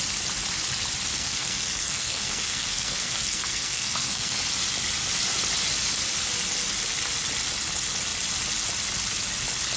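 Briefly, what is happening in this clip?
Breaded chicken pieces deep-frying in hot oil in a kadai, a steady bubbling sizzle.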